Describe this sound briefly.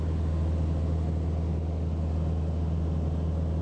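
Steady drone of a Mooney M20J's four-cylinder Lycoming IO-360 engine and propeller in flight, heard inside the cabin as a loud, deep, unchanging hum.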